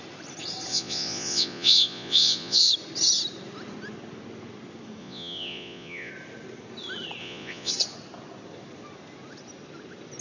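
High-pitched animal calls: a quick run of about six short shrill calls, then two calls that fall in pitch, and two more single sharp calls later.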